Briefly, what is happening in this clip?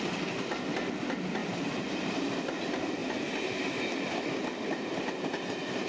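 A diesel-hauled train of passenger coaches passing close by, led by a Class 47 locomotive.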